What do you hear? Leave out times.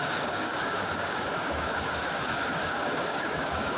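Steady rush of a fast-flowing river.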